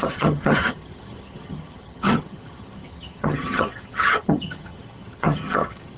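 Kitchen knife cutting soft peeled tomatoes on a wooden cutting board: irregular knocks of the blade against the board.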